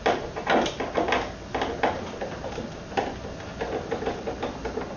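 A T25 Torx screwdriver working screws out of a motorcycle fairing, heard as a run of small irregular clicks and ticks. The clicks are denser and louder in the first two seconds, then thin out.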